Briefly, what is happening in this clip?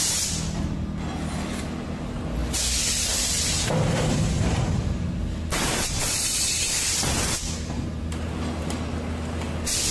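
Pneumatic system of a nursery tray forming machine.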